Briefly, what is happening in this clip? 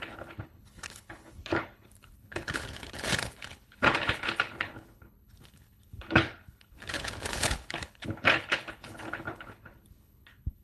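A deck of cards being shuffled by hand: irregular bursts of rustling and riffling with short pauses between them.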